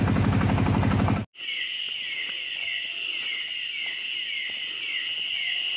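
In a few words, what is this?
boat motor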